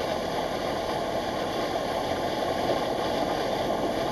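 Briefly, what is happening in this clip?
A car's tyres driving through floodwater on the road, giving a steady rush of water spray and splashing, heard from inside the cabin.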